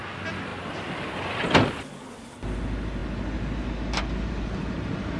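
Road vehicle engine and traffic noise: a steady vehicle hum, a sharp swelling whoosh about one and a half seconds in, then a steady low engine rumble of traffic on the road, with one brief sharp sound partway through.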